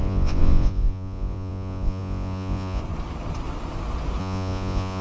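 A vehicle driving on a dirt road, heard from inside: a steady low rumble of engine and tyres on the gravel. Two short knocks come about half a second and a second in.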